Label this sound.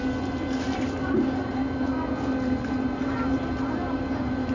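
machine hum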